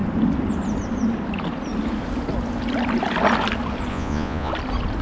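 Canoe paddle strokes through river water, with a louder splash about three seconds in, over a steady low rumble. A few faint, short, high falling bird chirps come and go.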